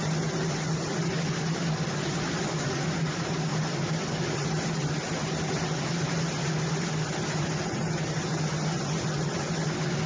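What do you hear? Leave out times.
Steady machine hum and rushing noise of a spray-painting robot cell. Over it.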